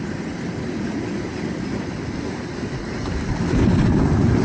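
Sea waves washing against the shore with wind buffeting the microphone, growing louder near the end.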